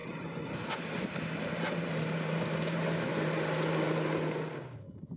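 Engine of a Nissan Patrol Y60 off-road 4x4 running hard at high revs as it drives over rough ground. The steady engine note climbs slightly and grows louder, then drops away sharply about four and a half seconds in.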